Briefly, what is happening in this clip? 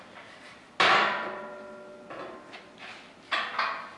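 Steel angle and tubing pieces knocking together as they are worked loose.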